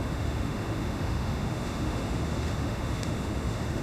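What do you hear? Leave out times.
Steady low wind noise on the microphone in open air.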